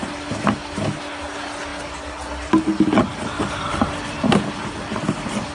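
Scattered light clicks and knocks of handling: fingers on a plastic fuel tank cap set in a fiberglass hull, with a small cluster of knocks about two and a half seconds in, over a faint steady hum.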